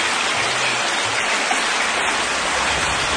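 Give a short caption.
Steady, even outdoor background hiss, with no distinct events standing out.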